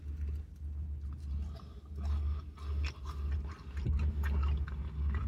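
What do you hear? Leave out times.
A man chewing a mouthful of smash steakburger, with small smacking clicks throughout. A steady low hum runs underneath.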